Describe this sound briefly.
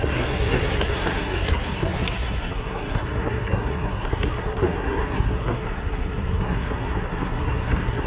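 Wind rushing and buffeting over an action camera's microphone as it moves along on a Onewheel electric board, mixed with tyre hiss on rain-wet pavement. A faint steady hum comes and goes, and there are a few short clicks.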